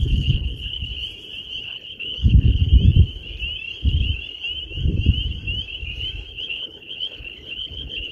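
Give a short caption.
A dense chorus of small frogs calling from a wetland: many high, quickly repeated peeps and trills overlapping without a break.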